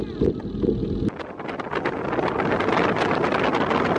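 A passenger ferry's low engine rumble, with churning wake water and a few voices. About a second in, it cuts abruptly to wind buffeting the microphone over choppy water.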